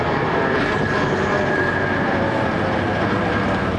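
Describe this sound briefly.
Diesel engine of a wheeled armoured vehicle running as it drives, heard from on top of the vehicle.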